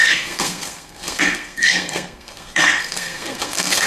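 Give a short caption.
Clear protective plastic film being peeled and pulled off a new lawnmower's handle bar, crinkling and rustling in irregular bursts.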